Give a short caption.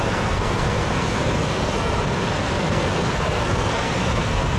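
Steady rushing noise of muddy flash-flood water flowing across a wash, with wind buffeting the microphone.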